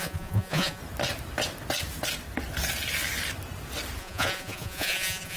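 A metal utensil knocking and scraping against a plastic mixing bowl as flour, lard and yeast liquid are worked into a firm dough. The knocks are sharp and irregular, a few a second, with scraping between them.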